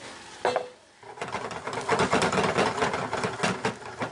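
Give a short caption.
Broccoli sizzling in garlic oil in a frying pan.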